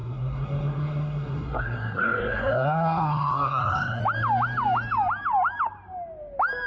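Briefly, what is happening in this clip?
Two or more police vehicle sirens wailing together, rising and falling out of step.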